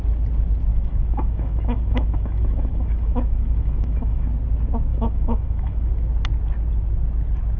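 Short, soft clucking calls from domestic fowl, one or two at a time in scattered groups, over a steady low rumble.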